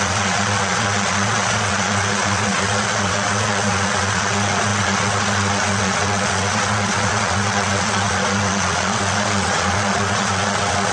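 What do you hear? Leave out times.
Twin Pratt & Whitney PT6A turboprop engines and propellers of a Beechcraft King Air C90 running steadily during the landing rollout and turn-off onto the taxiway. The sound is a steady low hum under an even hiss.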